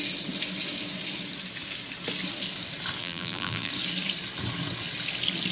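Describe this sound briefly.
Kitchen tap running into a stainless steel sink, a steady stream of water splashing as a paint brush is rinsed and worked by hand under it.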